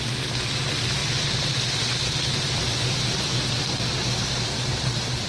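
Milk poured into a hot pan of frying meat, hissing and sizzling steadily as the liquid hits the pan. The hiss eases a little toward the end.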